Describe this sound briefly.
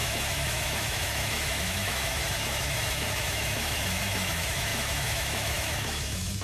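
Motor-driven suspension test rig running with an RC buggy on its metal rollers: a steady mechanical running noise with a rumbling low hum that swells and fades as the car's oil-damped suspension is worked.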